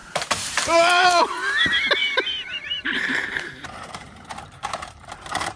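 A sudden crack about half a second in, then a person's loud, high-pitched cry that wavers and rises for about two seconds, followed by a rustling crash into leafy bushes with scattered crackling of twigs.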